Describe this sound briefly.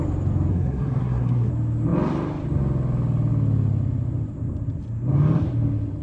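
2020 Mustang GT's 5.0-litre V8 through a straight-piped MBRP cat-back exhaust, revving.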